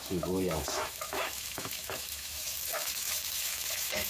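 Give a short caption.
Sliced red onion sizzling in hot oil with browned garlic and ginger in a nonstick wok, stirred with a wooden spatula that scrapes and knocks against the pan.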